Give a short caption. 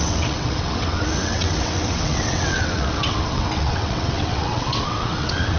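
A siren wailing.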